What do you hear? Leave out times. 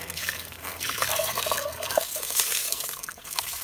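Water pouring from a jug into a metal pot.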